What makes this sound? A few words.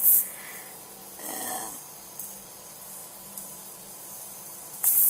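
breathing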